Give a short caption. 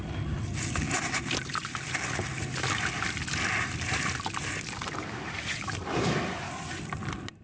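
Hands crumbling wet sand-and-cement chunks in a tub of water: gritty crunching and crackling mixed with sloshing and dripping water. It comes in bursts.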